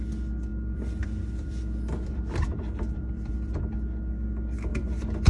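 Light clicks and taps of white plastic sink drain fittings being handled and fitted together, with one sharper knock about five seconds in, over a steady low hum.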